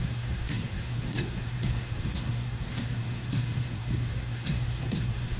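About ten faint, unevenly spaced clicks from the number wheel of a Master Lock 647D combination padlock as it is turned by hand, with a shim pressed against it to feel for the wheel's gate.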